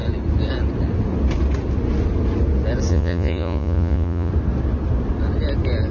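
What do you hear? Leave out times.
Steady low rumble of a truck's engine and road noise heard inside the cab while cruising at highway speed.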